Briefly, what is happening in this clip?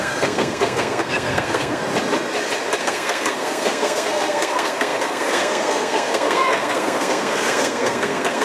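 Freight train cars, mostly loaded tank cars, rolling past close by: a steady rolling rush of steel wheels on rail with repeated clickety-clack as the wheels cross rail joints.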